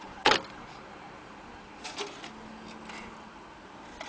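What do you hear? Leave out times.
Antique sheet-tin magic lantern projector being handled: its metal parts clink, clack and rattle in irregular sharp clicks and knocks, several in quick succession at times, with short pauses between.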